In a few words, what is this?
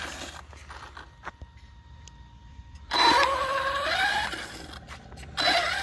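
RC car motor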